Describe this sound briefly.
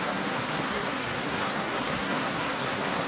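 Creek water rushing steadily over a rock ledge and small cascades.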